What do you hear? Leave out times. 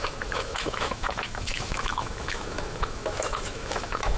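Close-up chewing and biting of curry-soaked meat and rice eaten by hand: a dense, irregular run of sharp wet mouth clicks and crunches.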